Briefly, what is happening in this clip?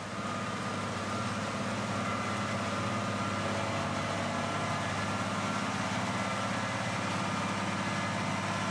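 Heavy truck engine running steadily under load as the truck crawls through mud on rubber tracks over its tandem rear dual wheels, with a higher whine over the engine note.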